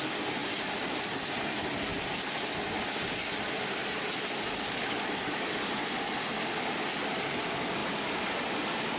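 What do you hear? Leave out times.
Train hauled by the 6029 Garratt steam locomotive running on the track, heard from aboard: a loud, steady rushing noise of the moving train.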